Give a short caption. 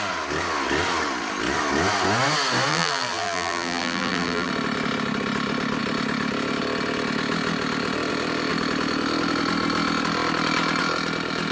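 Stihl 056 AV 87cc two-stroke chainsaw running, mostly at a steady idle, revved up and back down in three spells of quick throttle blips.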